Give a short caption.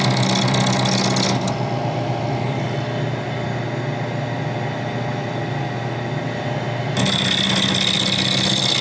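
Vertical milling machine running steadily while an end mill cuts a bronze crank arm.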